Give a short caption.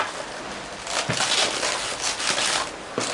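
Styrofoam packing tray squeaking and creaking, with irregular plastic clicks and rustling, as a toy RC helicopter is worked loose from it by hand. The handling comes in uneven bursts.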